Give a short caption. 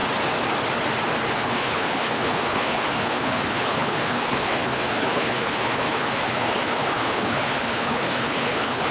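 Heavy rain falling steadily, a dense even hiss.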